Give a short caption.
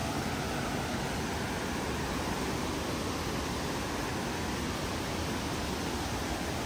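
Small stepped waterfall running: a steady rush of water cascading over rock.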